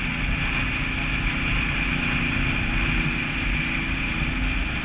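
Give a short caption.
Small motorcycle engine running steadily while riding, mixed with wind rush on the microphone and a steady high whine.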